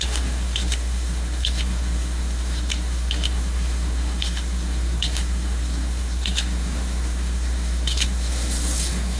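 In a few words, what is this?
computer mouse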